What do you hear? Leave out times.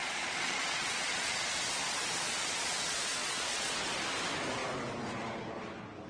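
Large homemade Thai bamboo-style rocket (bang fai) launching from its tower.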